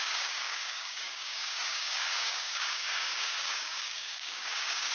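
Skis sliding and scraping over packed snow on a downhill run, with wind rushing over the microphone: a steady hiss that rises and falls a little with the turns.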